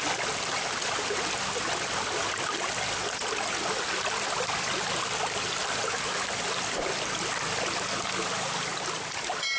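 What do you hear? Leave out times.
Steady flowing water, like a trickling stream.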